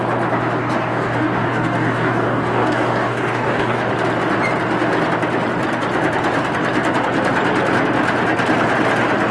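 1935 George White & Sons threshing machine running slowly on an electric motor, well below its working speed: a steady mechanical clatter from its belts, pulleys, chains and conveyor, with a fast fine ticking over a low steady hum.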